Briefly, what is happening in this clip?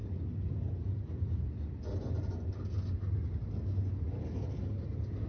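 Freight train of welded-rail cars rolling past: a steady low rumble.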